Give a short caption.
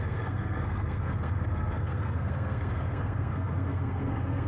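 Harbour launch's engine running with a steady low drone.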